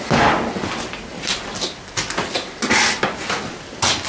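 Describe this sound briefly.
Wooden knocks and thumps inside an old board cabin.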